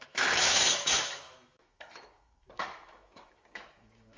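Cordless impact driver hammering as it tightens a bolt on an aluminium track joint, in one loud burst of just under a second near the start. A few shorter, fainter mechanical bursts follow.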